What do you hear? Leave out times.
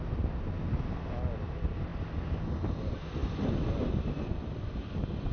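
Wind rushing over the microphone of a moving motorcycle, with the bike's engine running underneath.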